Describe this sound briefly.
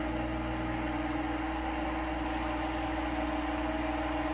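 Simulated CNC lathe machining sound from a lathe simulator program, with the spindle turning while the tool cuts: a steady mechanical hum with a clear pitch.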